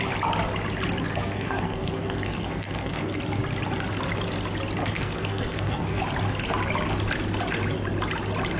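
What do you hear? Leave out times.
Pedicure foot-bath whirlpool jets bubbling and churning the water steadily, over a steady low hum.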